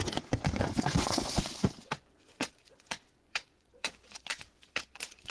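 A dense clatter of hard knocks over a rustle for about two and a half seconds, then sharp single knocks at about two a second, unevenly spaced.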